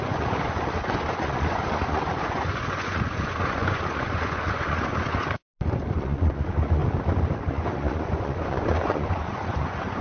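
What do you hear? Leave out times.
Wind buffeting the microphone and tyres running on a gravel road, heard from outside the window of a moving car.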